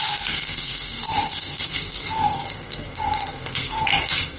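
Hot oil sizzling in a kadai around a tempering of mustard seeds, urad dal, curry leaves and a dried red chilli, with the sharp crackles of popping seeds. The sizzle fades steadily as it dies down.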